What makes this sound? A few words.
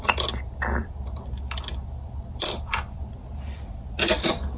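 handling noise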